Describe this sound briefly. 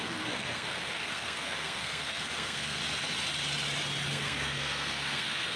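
Heavy rain falling steadily, with a Mitsubishi Fuso truck's diesel engine pulling uphill on the rain-slick road.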